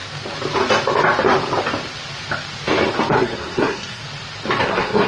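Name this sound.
kitchen clatter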